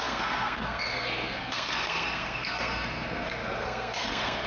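Badminton rackets hitting a shuttlecock back and forth in a rally: several sharp, crisp hits about a second apart, echoing in a large sports hall.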